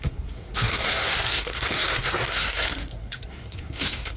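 Empty foil trading-card pack wrappers crinkling as they are crumpled and gathered up by hand, for about two seconds, followed by a few light taps.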